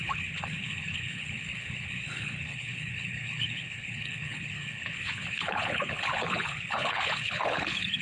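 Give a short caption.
Shallow rice-paddy water splashing and sloshing in irregular bursts.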